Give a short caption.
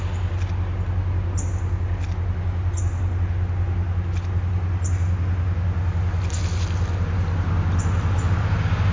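Diesel locomotives, an ex-Rio Grande EMD GP40-3 and an ex-Southern Railway GE B23-7, creeping out of a tunnel.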